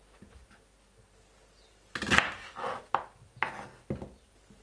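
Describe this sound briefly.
Kitchen knife cutting through a white onion and striking a wooden cutting board: irregular cuts.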